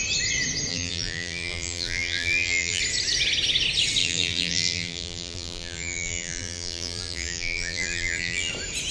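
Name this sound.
flying insect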